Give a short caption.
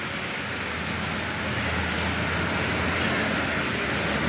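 Steady hiss of rain falling.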